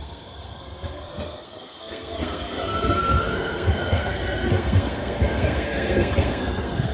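Tram passing close by on street track, its wheels rumbling and knocking on the rails. A thin whine slowly rises in pitch, and the rumble grows louder as the tram draws alongside.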